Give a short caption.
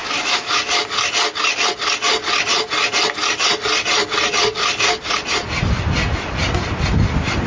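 Hand saw cutting through wood with quick, even back-and-forth strokes that go on for most of the stretch.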